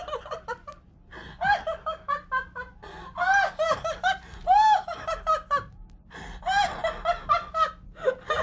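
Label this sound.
laughter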